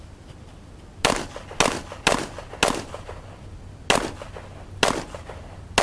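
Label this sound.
pistol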